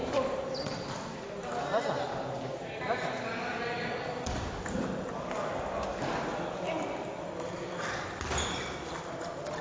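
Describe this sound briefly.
Table tennis ball clicking back and forth off paddles and the table during rallies, in short runs of quick ticks.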